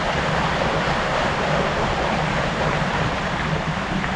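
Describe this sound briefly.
Mountain bike tyres rolling through shallow standing water on a flooded tunnel floor: a steady rushing splash over a low rumble.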